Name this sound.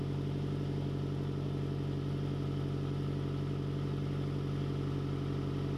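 car exhaust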